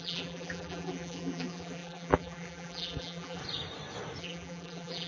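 Small birds chirping faintly, short high chirps every second or so, over a faint steady high hiss. A single sharp click sounds a little over two seconds in.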